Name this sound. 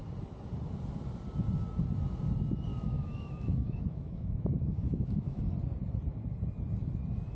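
wind noise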